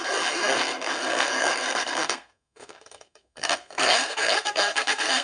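Paint pen dragging across an inflated latex balloon as spots are drawn on it, a squeaky rubbing in two stretches with a short break in the middle.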